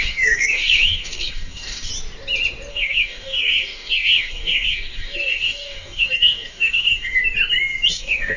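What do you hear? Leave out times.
Dawn chorus: several birds singing and chirping at once, overlapping high calls and trills.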